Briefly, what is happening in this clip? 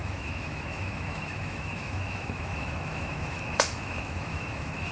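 Wood fire burning in a screened metal outdoor fireplace.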